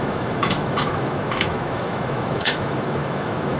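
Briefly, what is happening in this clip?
Light metallic clicks and clinks, some briefly ringing, as the panels of a folding metal box stove and a brass spirit burner are handled and fitted together. They come in small scattered groups.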